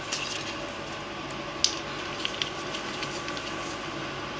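Steady mechanical hum of the room, with a few light clicks and taps as a sauce bottle and a plastic mayonnaise pouch are handled over a plate; the sharpest click comes about two seconds in.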